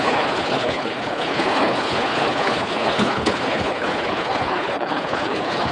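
Heavy rain pelting a Jeep Wrangler's roof and windshield, heard from inside the cabin as a steady, dense hiss, with one short click about three and a half seconds in.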